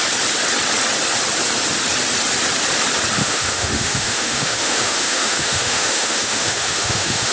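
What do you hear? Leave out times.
Waterfall pouring into a rock pool: a continuous, even rush of falling water.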